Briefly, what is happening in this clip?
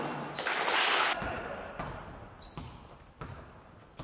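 Basketball bouncing on a wooden gym floor as a series of sharp, separate thuds.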